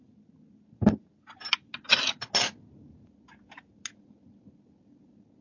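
A dull knock about half a second in, then a metal teaspoon clinking and scraping against a glass jar in a few short bursts, followed by a couple of faint clicks.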